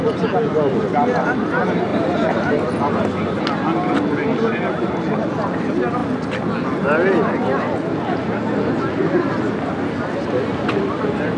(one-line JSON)
{"title": "Hamburg, Deutschland - Tourists drinking", "date": "2019-04-19 15:00:00", "description": "Binnenalster, Alsterpavillon. The Außenalster river is like a big lake. It’s extremely traveled by tourists. This is a short walk in the middle of a devastating mass tourism. Huge amounts of tourists drinking, people in the bars, regular calls from tourist boats.", "latitude": "53.55", "longitude": "9.99", "altitude": "4", "timezone": "Europe/Berlin"}